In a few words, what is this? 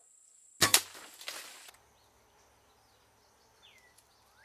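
coyote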